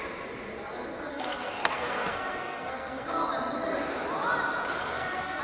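Badminton rally in a large hall: sharp racket strikes on the shuttlecock, the loudest about one and a half seconds in, with sneakers squeaking on the court floor in the second half.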